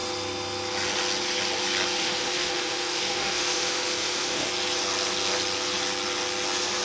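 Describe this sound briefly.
Pressure washer running: a steady pump-motor hum under the hiss of the water jet spraying onto the fabric and concrete.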